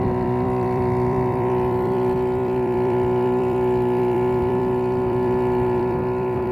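50 hp Evinrue outboard motor running at a steady throttle, pushing the boat along at an even pitch.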